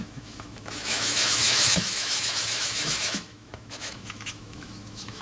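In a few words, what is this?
sandpaper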